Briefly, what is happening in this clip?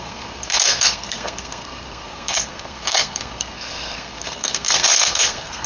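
Plastic Rubik's cube being turned fast in a speed-solve: bursts of quick clacking clicks as the layers snap round, broken by short pauses.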